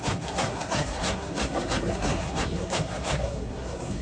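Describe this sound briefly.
Food being grated by hand on a metal grater over a pot.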